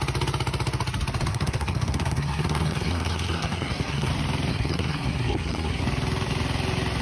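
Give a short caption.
2006 Yamaha YZ450F's 450 cc four-stroke single-cylinder engine running steadily.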